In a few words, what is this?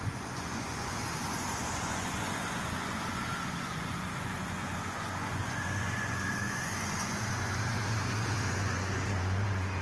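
traffic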